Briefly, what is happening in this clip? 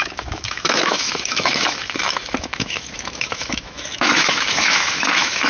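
Lumps of wood charcoal handled and dropped into a wooden crate, clinking and clattering against each other.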